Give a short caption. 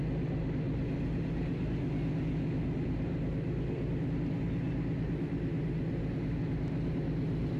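Boat engine running steadily, heard close and loud from on board, with a fast, even low throb and no change in speed.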